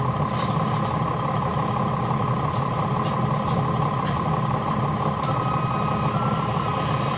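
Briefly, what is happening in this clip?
Cummins ISL9 diesel engine of a NABI 40-foot transit bus running steadily with its engine fans on, heard from on board.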